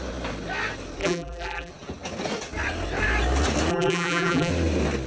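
People shouting and screaming in alarm over a vehicle engine running low and rising in the middle, as a bull elephant charges and lifts a safari truck. A single sharp knock about a second in.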